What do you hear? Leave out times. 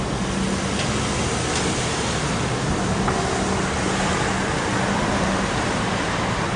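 Road traffic: cars driving across a level crossing after the boom gates have lifted, a steady rush of engine and tyre noise.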